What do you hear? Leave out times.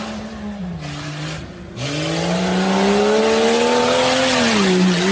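SUV engine revving hard under acceleration.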